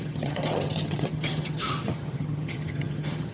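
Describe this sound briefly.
Cardboard jewelry boxes and a paper gift bag being handled and opened: scattered rustles, scrapes and light knocks.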